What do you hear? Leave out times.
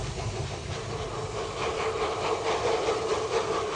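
Narrow-gauge steam locomotive hissing steam as it works a train, with the wagons rolling by and clicking over the rails.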